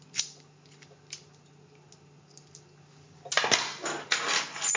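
Metal locks and keys being handled and set down on a wooden table: a few light clicks, then from about three and a half seconds in a run of metallic clinks and rattles with a brief ringing.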